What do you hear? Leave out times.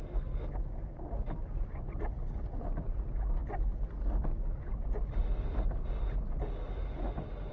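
Car cabin noise while driving slowly over a rough, potholed road: a steady low rumble of engine and tyres, with frequent small knocks and rattles from the car jolting over the broken surface.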